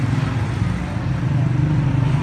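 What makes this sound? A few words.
motorcycle engine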